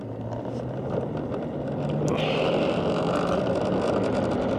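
Vehicle moving off: engine and road noise growing louder over the first two seconds, then steady, with a single sharp knock a little over two seconds in.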